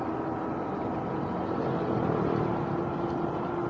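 KYMCO Super8 scooter being ridden at a steady pace: its engine and the road noise make an even drone with a faint constant hum.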